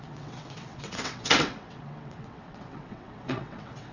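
A few short clicks and knocks of a small steel holding part being handled and fitted against the side of the roller machine's housing. The loudest knock comes about one and a half seconds in, just after a couple of lighter clicks, and another knock follows near the end.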